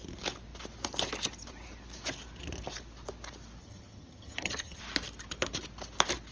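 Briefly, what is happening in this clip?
Paper picture-and-word cards being leafed through, slid and set down on a cloth-covered surface: irregular soft rustles and light taps of card stock.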